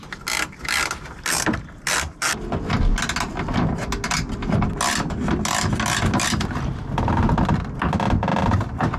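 Hand tools clicking and rattling in quick, irregular strokes as a repaired fiberglass front lip is fastened onto a Mazda RX-7.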